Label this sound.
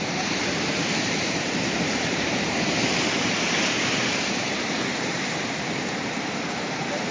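ocean surf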